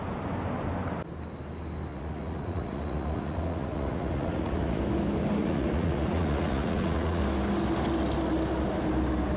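Expressway truck traffic. About a second in, the sound changes abruptly. Then a cab-over semi truck hauling a shipping container draws closer, and the steady hum of its diesel engine and its tyre noise grow louder as it passes.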